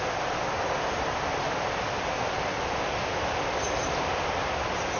Favourite resting place of Latvian poet Janis Rainis to which he devoted a poem "Broken pine trees"